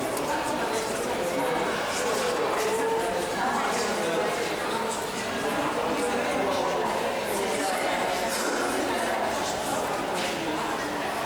Passage des Étuves, Saint-Denis, France - Outside the Courthouse
This recording is one of a series of recording mapping the changing soundscape of Saint-Denis (Recorded with the internal microphones of a Tascam DR-40).